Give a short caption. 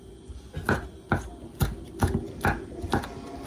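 Chef's knife slicing red chili peppers on a wooden cutting board.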